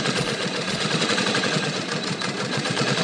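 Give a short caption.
Clutch-motor industrial sewing machine stitching a line at a slow, steady speed under light pedal pressure: a fast, even clatter of the needle and feed over the steady hum of the motor.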